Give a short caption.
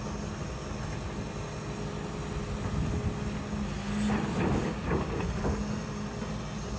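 Diesel engine of a Komatsu hydraulic excavator running steadily under digging load, with a few short metallic clanks from the bucket and boom.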